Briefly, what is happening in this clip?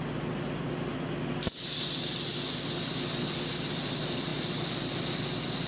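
TIG welding arc.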